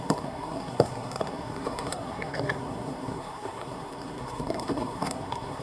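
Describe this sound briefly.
Rainbow lorikeets feeding on seeds and peanuts: scattered sharp clicks and crunches of beaks cracking seed and knocking on the tray, with a few brief high chirps, over a steady hiss.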